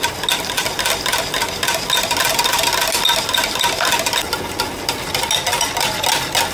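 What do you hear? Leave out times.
Metal wire balloon whisk beating a creamy cheesecake filling in a glass bowl, its wires clicking rapidly and ringing against the glass.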